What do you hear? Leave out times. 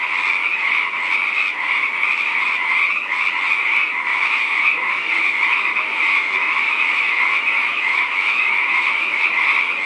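A dense, continuous chorus of many calling animals.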